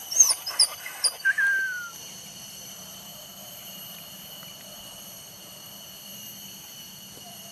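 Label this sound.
dog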